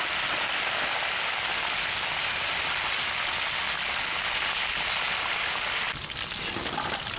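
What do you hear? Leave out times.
Breadcrumb-coated mushrooms deep-frying in a large iron wok of hot oil: a dense crackling sizzle full of small pops.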